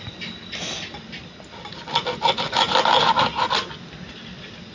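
Pieces of rohu fish scraped quickly against the steel blade of a floor-mounted boti, a run of rasping strokes about two seconds in that lasts under two seconds, after a single short scrape near the start.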